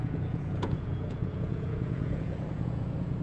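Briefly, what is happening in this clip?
Old sedan's engine idling steadily after a restart, having been left to cool because its radiator was running hot.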